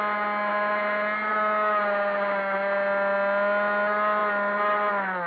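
Multiplex EasyStar 3 RC plane's electric motor and propeller whining steadily in flight, then dropping in pitch about five seconds in as the motor slows.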